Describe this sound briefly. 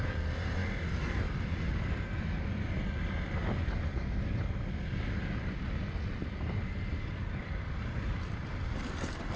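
Motorcycle engine running steadily while riding off-road on a dirt enduro track, with wind rushing over the microphone.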